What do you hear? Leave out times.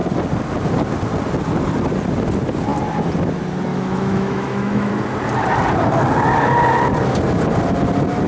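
Mazda MX-5 roadster's four-cylinder engine, heard from inside the open cockpit, revving up and down repeatedly as it is driven hard, over wind noise.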